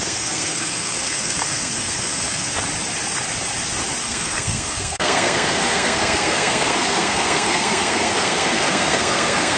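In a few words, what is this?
stream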